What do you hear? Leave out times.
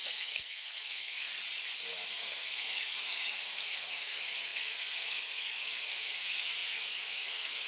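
Large green chafer beetles sizzling in hot oil in a wok, just after being tipped in: a loud, steady frying hiss.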